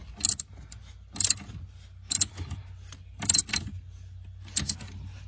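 Hand ratchet clicking in five short bursts, about one a second, as its socket runs down the bolt on the steering shaft's universal joint, snugging it before final torque. A steady low hum runs underneath.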